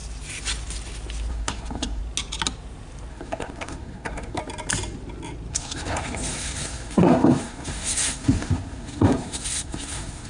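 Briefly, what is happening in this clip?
Gloved hands handling and fitting the metal and rubber parts of a DeWalt DCH133 rotary hammer's SDS-Plus chuck: irregular small clicks, light metallic clinks and scraping.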